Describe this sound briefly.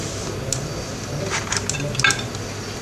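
Irregular clicks and keystrokes at a computer keyboard and mouse, some sharper than others, over a steady low hum.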